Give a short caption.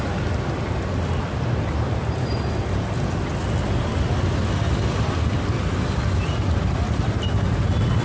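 Busy city street traffic on wet pavement.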